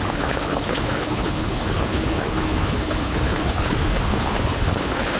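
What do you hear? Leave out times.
Steady rain falling on a wet street and pattering on an umbrella overhead.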